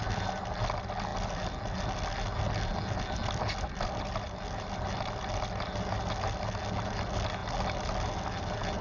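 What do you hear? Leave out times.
Steady rumble of a Trek Stache 9 29+ mountain bike riding a dirt trail: tyres on dirt and rock, with the bike rattling.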